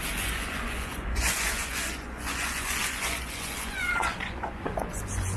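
A brief, high, thin animal cry that falls in pitch about four seconds in, over a steady background hiss, followed by a few small clicks.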